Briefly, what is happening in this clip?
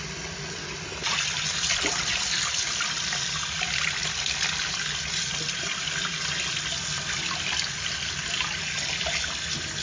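Tap water running and splashing into a stainless steel bowl in a kitchen sink as raw pork is rinsed by hand.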